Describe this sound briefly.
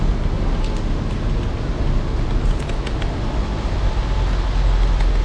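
Steady low rumble of an electric scooter riding over pavement, with wind buffeting the handlebar-mounted microphone.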